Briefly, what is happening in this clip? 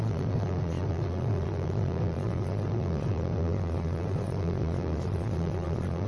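River ferry's engine running steadily, heard from on deck.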